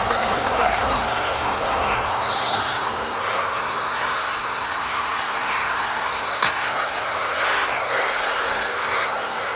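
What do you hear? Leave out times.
Crickets chirping in a steady, high-pitched drone, with a few faint clicks scattered through.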